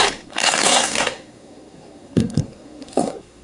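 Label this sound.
plastic packaging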